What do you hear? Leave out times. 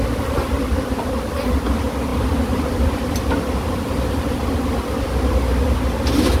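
A mass of Cape honeybees buzzing around an open hive box in a steady hum.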